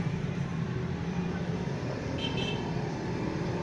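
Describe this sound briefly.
Steady low engine-like hum over road traffic noise.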